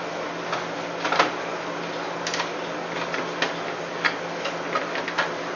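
Irregular light clicks and taps of hands handling cables and plastic and metal parts inside an open Dell Optiplex 745 small-form-factor computer case, the sharpest about one and a half seconds in, over a steady low hum.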